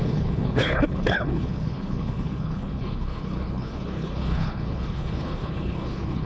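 Motorcycle engine and road noise while riding, a steady low rumble. Two short, sharp sounds come close together about a second in.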